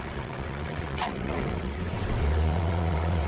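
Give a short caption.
TimberKing portable band sawmill's engine running steadily.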